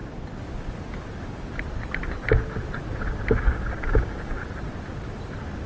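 Mountain bike jolting over tree roots on a dirt trail: a few sharp knocks, the loudest about two and a half seconds in, over faint rolling noise.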